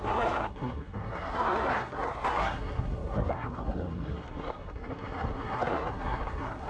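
Wind buffeting the microphone and skis scraping over hard-packed piste snow during a descent, the scraping swelling and fading in waves, with one sharp knock about three and a half seconds in.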